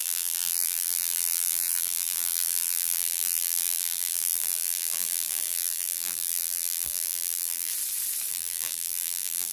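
Chopped onion, garlic and curry leaves sizzling in hot oil with mustard seeds and dals in a stainless steel pan: the tempering (tadka) for sambar. A steady sizzle, with a spoon stirring and knocking against the pan a few times in the second half.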